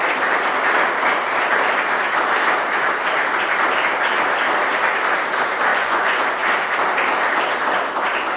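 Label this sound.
applause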